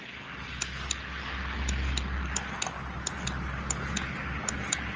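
Computer mouse clicking as points are picked in a drawing program: about seven pairs of sharp clicks, each pair a quarter second apart, over a low background rumble.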